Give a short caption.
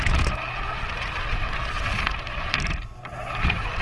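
Electric motor and gearbox of a large battery-powered RC 4x4 truck whining steadily as it drives through snow, heard close from a camera mounted on the truck, with a heavy low rumble from the ride.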